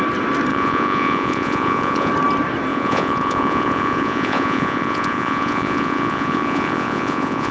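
Steady whine of helicopter turbine engines running over a constant rush of noise, with a few sharp metal clinks of sling chains.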